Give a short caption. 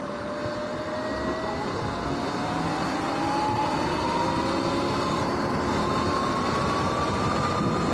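Sur-Ron X electric dirt bike accelerating: the motor and drivetrain whine rises steadily in pitch.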